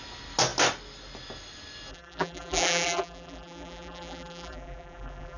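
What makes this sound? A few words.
band saw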